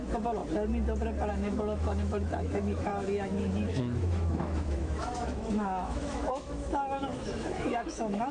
vendors telling some history about bratislavas biggest marketplaces